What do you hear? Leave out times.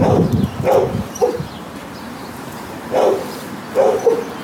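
A dog barking.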